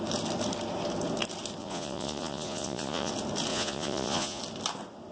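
Thin plastic courier mailer being torn open and crumpled by hand: continuous crinkling and crackling of the plastic, easing off briefly about four and a half seconds in before a few sharp crackles.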